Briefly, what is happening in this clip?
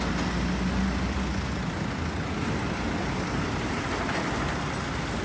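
Engine of a truck-mounted aerial work platform running steadily, a low, even hum with no sudden changes.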